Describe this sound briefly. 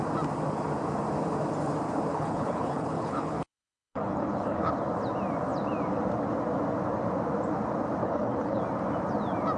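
A large flock of Canada geese honking together in a continuous din.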